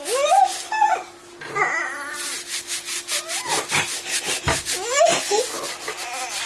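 A hand rubbing quickly back and forth over a toddler's back and disposable nappy, several strokes a second. The 16-month-old, constipated for a couple of days, whimpers and cries in short rising wails over the rubbing.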